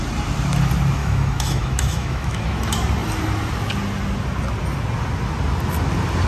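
Steady low rumble of road traffic, with a few light clicks of a metal spoon and fork against a plastic bowl.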